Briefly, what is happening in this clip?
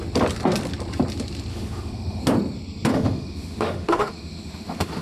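Irregular knocks and clatter of full-body goose decoys being handled and pulled off a utility trailer, a quick string of sharp clacks and thumps.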